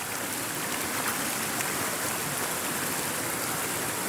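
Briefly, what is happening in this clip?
Mountain stream rushing over rocks, a steady loud noise of running water.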